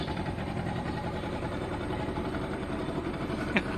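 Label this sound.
engine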